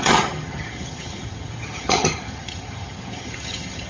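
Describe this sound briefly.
A serrated kitchen knife knocking on a plastic cutting board as a lime is cut in half.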